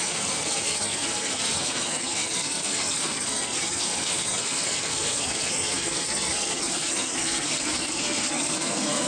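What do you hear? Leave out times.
Plastic bag pelletizing line running: a loud, steady machine noise with a strong hiss and no breaks.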